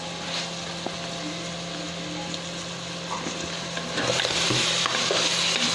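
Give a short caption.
Wooden spatula stirring chicken small intestines in a stainless steel pot, with scattered knocks and scrapes against the pot, while the food sizzles.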